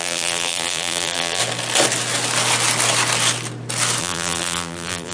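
Tissue paper crinkling and rustling as hands unwrap and fold it back, with a sharper crackle about two seconds in.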